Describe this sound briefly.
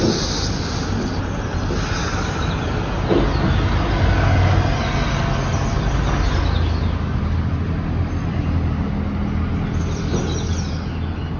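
Outdoor ambience.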